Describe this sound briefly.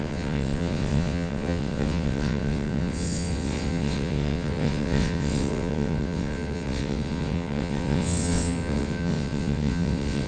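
Intermodal train cars loaded with trailers rolling past a grade crossing: a steady low rumble with recurring brief high wheel squeals.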